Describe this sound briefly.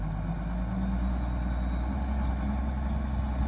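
Diesel garbage truck engine running.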